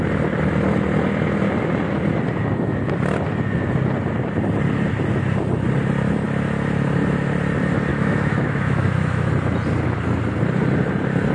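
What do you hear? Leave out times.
Honda Scoopy scooter's single-cylinder engine through an aftermarket RRGS Tsukigi racing exhaust, ridden at low speed: a steady exhaust note that rises and falls with the throttle and is not too noisy.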